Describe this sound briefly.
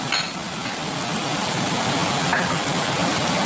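Radish, tomato and ginger sizzling in a hot metal wok with fish sauce just added, stirred with a utensil that clicks against the pan now and then.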